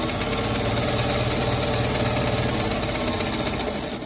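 Singer Featherweight sewing machine running at a steady speed, stitching a seam across fabric squares, then stopping near the end.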